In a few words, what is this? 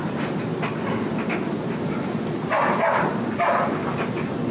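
puppy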